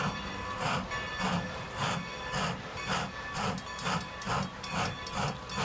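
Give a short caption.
Steam locomotive hauling a passenger train.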